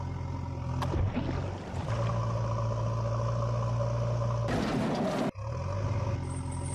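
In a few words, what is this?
tractor engine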